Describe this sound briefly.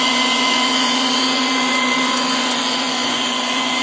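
Milagrow Sea Gull robot vacuum cleaner running: a steady motor hum over a whirring hiss.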